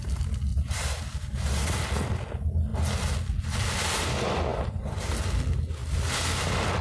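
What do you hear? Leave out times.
Soapy foam sponges squeezed in thick lather.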